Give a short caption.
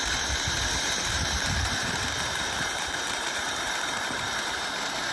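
A lit firework hissing steadily as it burns, with no bangs.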